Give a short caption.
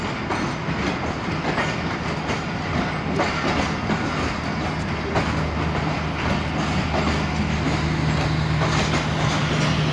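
Pakistan Railways passenger coaches rolling past along the platform, wheels clicking over rail joints over a steady rumble.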